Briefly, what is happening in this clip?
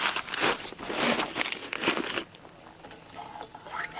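A wooden spoon stirring and scraping in a stainless steel camp mug of tea, with clinks against the metal and a plastic ziplock bag crinkling.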